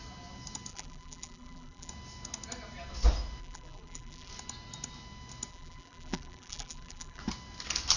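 Computer keyboard clicks, typed in short irregular runs as an equation is entered into a calculator program, with one loud low thump about three seconds in.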